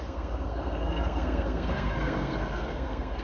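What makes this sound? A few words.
passenger train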